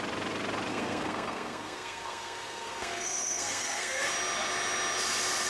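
A steady rushing noise. About two and a half seconds in, a metal-cutting lathe takes over with a louder hiss and a thin, steady high whine.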